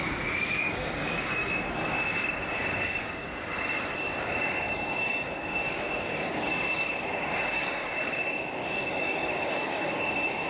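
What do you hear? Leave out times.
Saab Gripen fighter's Volvo RM12 turbofan running at taxi power: a loud, steady high whine over a rushing jet noise.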